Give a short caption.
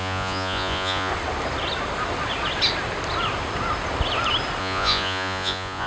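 Common eider hens and ducklings calling.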